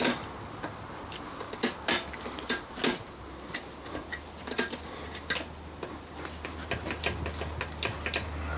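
Gear-shift linkage of a small five-speed manual gearbox being worked by hand through the gears, giving a series of irregular clicks and clunks as it moves and engages, over a faint low hum.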